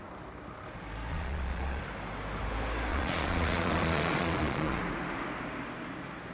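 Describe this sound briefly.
A car driving past on a city street.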